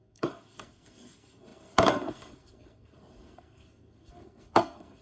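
Three sharp knocks on a wooden tabletop, the loudest about one and a half seconds in, followed near the end by a short vocal sound from a small child.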